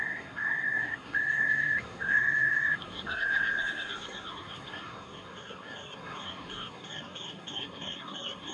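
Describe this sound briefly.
A bird calling over quiet shore ambience: a short run of falling calls.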